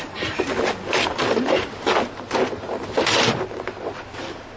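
Wooden sleds knocking and scraping against a wooden wall and deck as they are handled and leaned upright: a string of irregular knocks, the loudest about two and a half seconds in.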